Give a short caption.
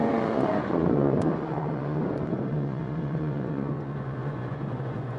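Snowmobile engine running under changing throttle, its pitch repeatedly rising and falling as the rider accelerates and eases off, with wind rushing over the microphone.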